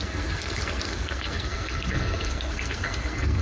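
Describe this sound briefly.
Hot oil sizzling and crackling around breaded patties shallow-frying in a pan.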